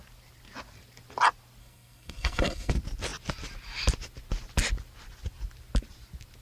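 Handling noise of a smartphone being fumbled against binoculars: scattered light knocks, scrapes and rubbing, with a sharp click about one and a half seconds in and another about four and a half seconds in.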